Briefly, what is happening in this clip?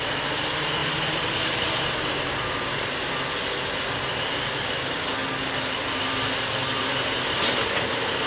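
Heavy mining machinery working together: the loading shovel's motors and the diesel haul truck and front-end loader running in a steady din, with whines that rise and fall as the machines swing and move.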